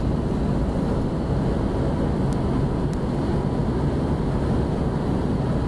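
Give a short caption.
Cabin noise of a Chrysler 300C SRT8 cruising at high speed: a steady, unchanging blend of Hemi V8 engine, tyre and wind noise, with no revving.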